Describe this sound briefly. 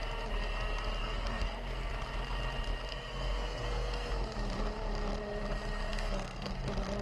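Racing go-kart engine at full throttle.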